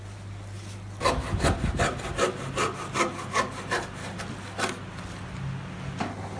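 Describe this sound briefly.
Woodworking on a wooden boat hull: a quick run of sharp knocks on wood, a few single knocks.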